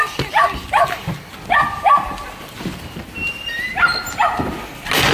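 Dog giving short, eager, whining yips, about three a second, in two runs, as it strains on the leash at the start of a scent-work search. About five seconds in comes a loud rushing noise lasting under a second.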